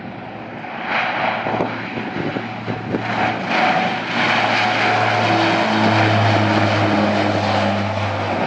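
Small turboprop airliner's engines and propellers on the take-off run: a broad roar that builds to full power, with a steady low propeller hum loudest in the second half that fades out just before the end.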